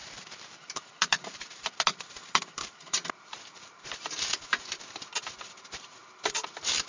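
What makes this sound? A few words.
staple gun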